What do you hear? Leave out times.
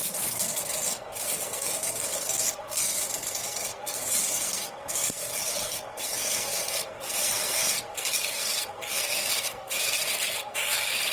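Hand-held gouge cutting into a redwood blank spinning on a wood lathe.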